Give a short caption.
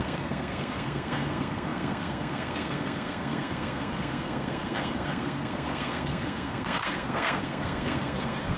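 Small metal clicks and clacks of an OnGuard padlock and its hardened steel shackle being handled.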